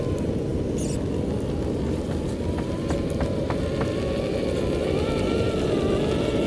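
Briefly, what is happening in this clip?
Scale RC rock crawler's brushless motor and gear drivetrain whining, the pitch wavering up and down with the throttle as it crawls, over a steady low rumble.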